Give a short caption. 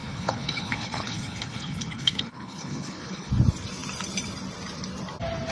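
Hands squeezing and crushing water-soaked floral foam coated in glitter, giving wet crunchy squishing with fine crackling and squelching water.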